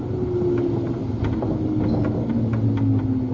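JR 103 series electric train heard from inside the car: the motor and gear hum slides steadily down in pitch as the train slows, over a rumble of wheels on rail. Regular clicks come roughly every half second or so.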